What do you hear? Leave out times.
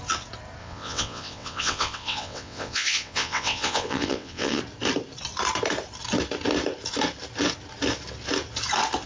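Hard clear ice being bitten and crunched between the teeth: a dense, irregular run of sharp cracks and crunches. Ice pieces clicking against a plastic ice mould tray as they are pried out.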